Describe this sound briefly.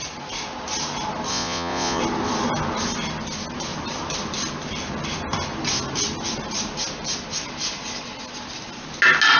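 A flat stirrer stirring thick water-based satin paint in a tin, a rhythmic scraping and swishing as it works round the bottom and sides.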